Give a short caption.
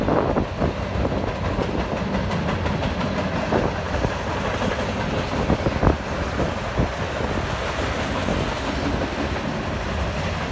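Norfolk Southern freight train passing.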